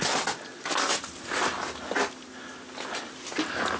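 A handful of scattered knocks and scuffs, about one a second, of someone moving about and handling things in a cluttered wooden shed.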